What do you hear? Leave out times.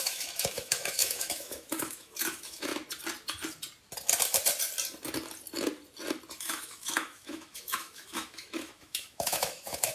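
Hard ice being bitten and crunched, a dense run of sharp cracks and crunches.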